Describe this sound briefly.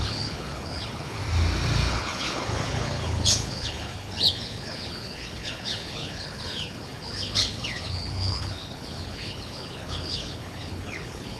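Birds chirping: many short, high, quick downward-sliding chirps scattered throughout, over low rumbles that come and go.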